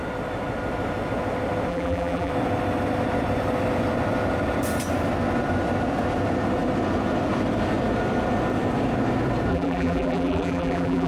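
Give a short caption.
DB class MZ diesel-electric locomotive approaching and running past with a train of empty flat wagons.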